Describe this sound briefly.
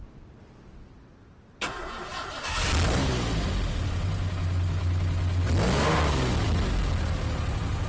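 Citroën SM's Maserati V6 being started: a single click.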